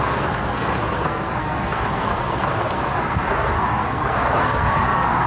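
Steady outdoor background noise, a low rumble with a hiss over it, and one short soft knock about three seconds in.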